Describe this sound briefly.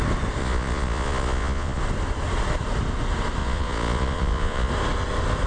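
Motorcycle cruising at road speed, its engine note drifting gently up and down under a heavy, steady rumble of wind on the handlebar-mounted camera's microphone.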